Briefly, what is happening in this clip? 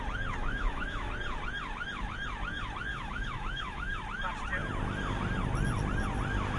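Police car siren sounding a fast yelp.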